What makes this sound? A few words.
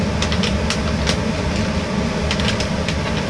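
plastic packet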